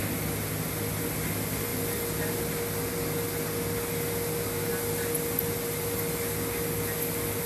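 Automatic car wash tunnel machinery running steadily: a constant low hum of motors and pumps, with a steady tone above it and an even hiss.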